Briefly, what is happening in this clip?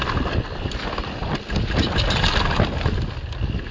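Mountain bike ridden over a rough track: tyres crunching and the bike rattling in irregular knocks, with wind buffeting the microphone in gusts.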